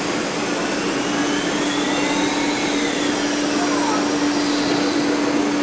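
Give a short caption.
Lathe turning a metal shaft.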